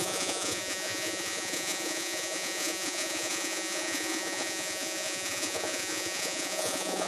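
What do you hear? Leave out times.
Electric hand mixer running steadily, its beaters whirring through eggs and sugar in a glass measuring cup. The mixture is being beaten until it turns pale and thick and the sugar no longer feels grainy.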